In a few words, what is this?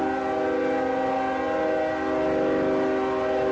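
train horn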